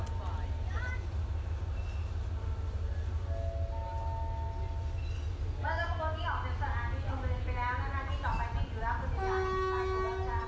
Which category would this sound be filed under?
Soundscapes > Other